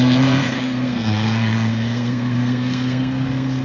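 Toyota Hilux pickup engine pulling at steady high revs as the truck drives off across soft sand toward the dune: one even drone that drops a little in level about half a second in, over a hiss of wind and sand.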